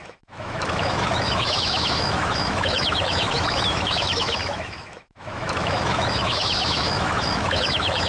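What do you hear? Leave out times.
Looped nature ambience: running water with birds chirping and trilling.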